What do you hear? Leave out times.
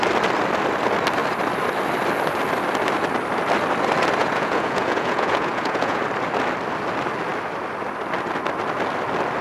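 Wind rushing and buffeting over the microphone of a camera mounted on the outside of a moving car, mixed with road noise.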